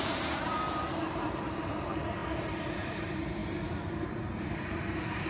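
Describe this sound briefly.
Radio-controlled Viper sport jet's small K-100 turbine flying past.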